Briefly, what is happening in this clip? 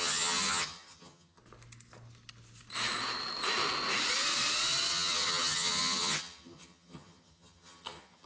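Cordless drill with a large twist bit boring holes through the Corvette's rear body panel, enlarging pilot holes to final size for rivet nuts.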